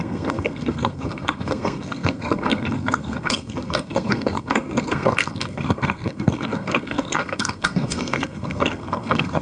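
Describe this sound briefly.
Close-miked eating sounds of marinated pork ribs and cold water naengmyeon.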